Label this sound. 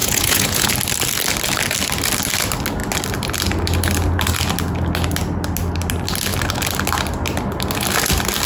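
plastic bag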